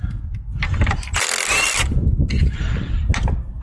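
A cordless power tool runs in one short burst about one and a half seconds in, undoing a fastener on the EGR cooler's coolant pipe. Two sharp clicks follow near the end.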